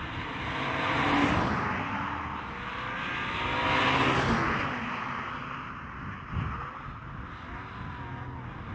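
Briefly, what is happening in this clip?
A line of performance cars driving past one after another, about four pass-bys. Each engine swells and its pitch falls as the car goes by.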